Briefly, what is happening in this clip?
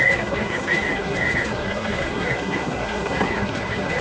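Outdoor ambience: a steady low background hiss.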